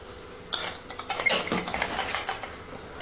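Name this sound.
spoon in pot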